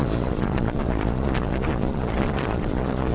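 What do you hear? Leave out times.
Mumbai harbour-line local train running, with loud, steady wind noise on the microphone.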